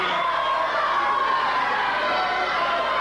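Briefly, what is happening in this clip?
Crowd shouting and cheering, many voices overlapping.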